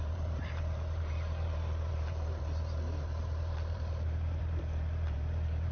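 John Deere 50G compact excavator's diesel engine running steadily at idle, a constant low hum.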